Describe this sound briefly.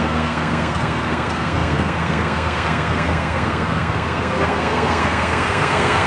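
Steady hum of a motor vehicle engine under a haze of traffic noise.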